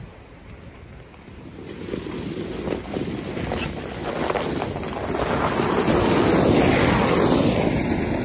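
A truck driving by on a snowy road, its engine and tyres growing louder as it approaches, loudest about six to seven seconds in as it passes close by, then fading, with a falling whine near the end.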